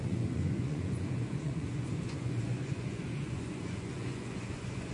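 Steady low hum and rumble of a parked Boeing 737-800 airliner, with one sharp click just after the start.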